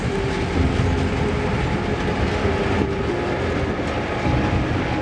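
Freight train of open-top wagons rolling past: a steady rumble of steel wheels on the rails, with a few clacks as the wheels cross rail joints.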